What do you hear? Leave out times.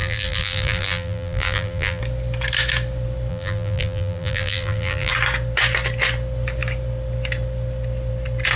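Hard plastic clicks and rattles of a Beyblade X ripcord launcher being handled and fitted onto a launcher grip, irregular knocks and snaps.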